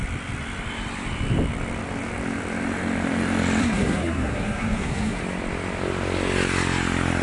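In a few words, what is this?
motorcycle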